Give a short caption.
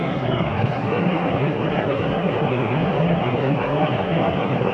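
Steady mechanical hum and rush heard inside an enclosed Ferris wheel gondola as it slowly moves off from the boarding platform.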